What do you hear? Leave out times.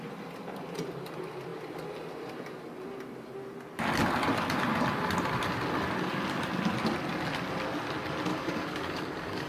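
Sn2½ model steam locomotive and train running along the track, a steady whir from its small electric motor with occasional clicks from the wheels.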